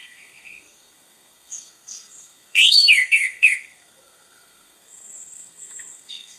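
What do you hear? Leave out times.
Orange-headed thrush (anis merah) singing.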